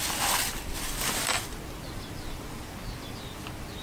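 A plastic bag rustling in the hands for about the first second and a half. After that, faint short bird chirps.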